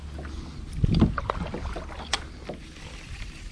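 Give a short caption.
Kayak drifting.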